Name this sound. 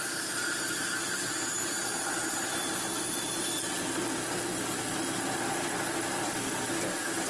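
bandsaw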